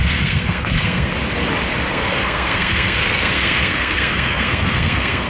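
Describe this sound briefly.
Skoda Octavia estate driving past on a wet gravel road: tyre hiss and crunch over a low engine rumble, swelling as it comes close and easing as it goes by, with wind on the microphone.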